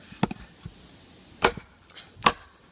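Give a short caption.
Large knife chopping into a wooden block.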